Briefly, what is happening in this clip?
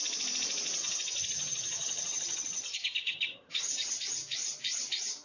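Songbirds singing loudly.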